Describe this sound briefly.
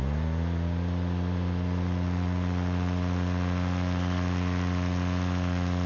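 Paramotor's two-stroke engine and propeller running.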